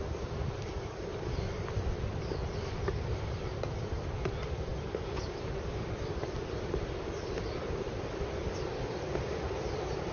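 Steady insect buzzing, with short high falling chirps recurring throughout and a few brief sharp clicks, the loudest about five seconds in.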